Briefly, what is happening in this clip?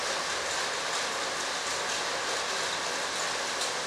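Steady rushing background noise with faint light ticks, even in level throughout.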